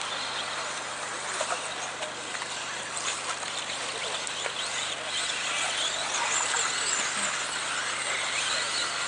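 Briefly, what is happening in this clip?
Brushless-motored 1:10 4WD electric RC buggies racing on dirt: high motor whines rise and fall in pitch with the throttle over a steady outdoor noise, with a few sharp clicks.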